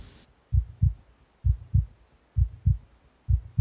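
A slow heartbeat: low paired thumps, lub-dub, about one beat a second, four beats in all.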